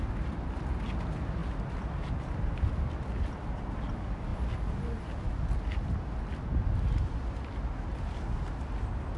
overpass in brussels